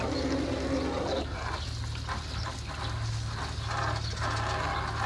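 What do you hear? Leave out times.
Water spraying from a garden-hose nozzle into a plastic bucket, over a steady low hum.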